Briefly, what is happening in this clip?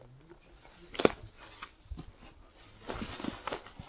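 Irregular rustling and crackling of dry brush and leaves.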